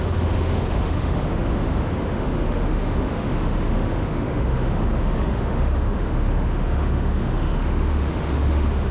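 Outdoor city ambience: a steady low rumble of distant engines and traffic with an even background hiss and a faint thin high whine, no single event standing out.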